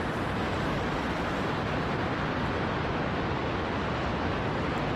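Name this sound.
waterfall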